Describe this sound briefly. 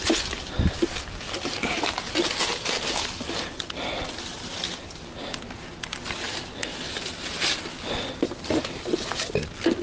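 Footsteps scrambling uphill through dense brush, with leaves rustling and twigs and dry stems cracking and crunching in irregular snaps.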